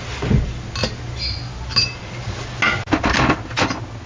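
Steel tools clinking on a workbench: a few light clicks, then a quick run of sharp metallic knocks about three seconds in, some ringing briefly.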